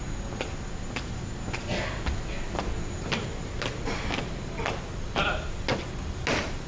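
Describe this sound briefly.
Marching footsteps of a small group of people stepping on paving stones.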